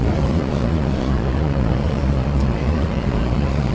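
Strong wind buffeting a phone's microphone in a sandstorm: a steady low rumble with no break.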